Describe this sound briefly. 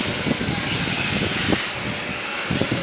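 1/8-scale electric RC buggies running on the race track: an even hiss of tyres, with many short clicks and knocks from the cars.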